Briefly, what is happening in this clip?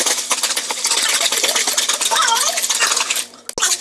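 Ice and salt rattling and crunching inside a plastic zipper bag shaken hard and fast, with the bag crinkling.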